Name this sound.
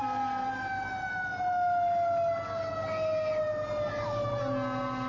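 siren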